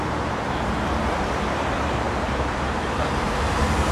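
Steady street traffic noise: road vehicles running past with a continuous low rumble.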